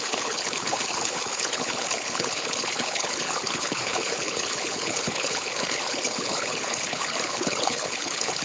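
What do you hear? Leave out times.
Small mountain stream trickling and gurgling.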